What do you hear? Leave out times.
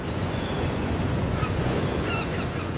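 Ocean surf.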